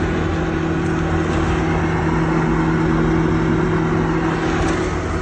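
Simplus 2.5 L compact dehumidifier running: a steady fan hum with a constant low tone.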